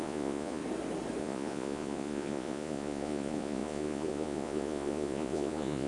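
Steady ambient noise of aquarium air pumps and bubbling sponge filters, an even rushing hiss over a constant low hum with no distinct events.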